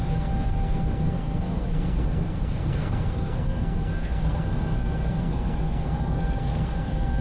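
Electric lift chair's lift motor running at a slow, steady pace as the chair lowers from its raised standing position: an even low hum with a faint steady whine.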